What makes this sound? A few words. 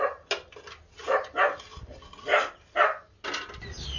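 dog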